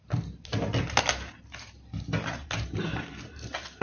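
A tarot deck being shuffled by hand, with soft, irregular thunks and taps of the cards against each other and the table.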